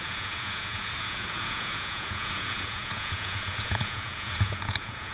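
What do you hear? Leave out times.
Steady hiss of snow sliding under a rider descending through off-piste powder.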